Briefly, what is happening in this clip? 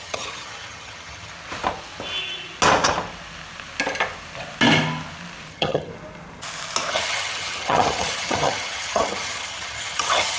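Steel spatula stirring and scraping prawns and potato pieces around a kadhai, in irregular strokes against the pan.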